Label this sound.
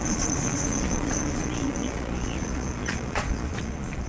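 insect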